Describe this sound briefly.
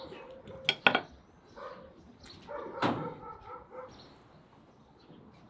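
A dog whining and yelping in short, high pitched calls, several times.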